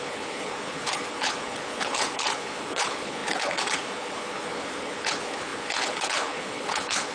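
Rubik's Cube layers turned fast by hand during a timed speedsolve: short runs of clacking turns, starting about a second in, with brief pauses between runs and a longer pause in the middle.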